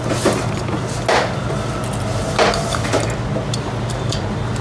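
Small clicks and taps from handling a phone motherboard and its parts on a repair bench, with two sharper clicks about a second and a quarter apart near the middle, over a steady low hum.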